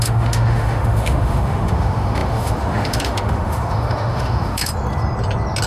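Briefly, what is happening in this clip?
Scattered sharp metallic clicks from a wrench being worked on a stubborn exhaust clamp bolt on a Saab's Garrett GT1752 turbo, which gives only a tiny turn each stroke, over a steady low hum.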